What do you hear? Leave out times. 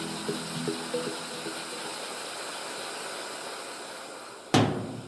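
Wooden double-acting air engine running on compressed air: a steady hiss of air passing through its slide valve and exhausting as the flywheel turns.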